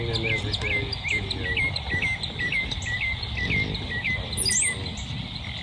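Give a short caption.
Birdsong in open pasture.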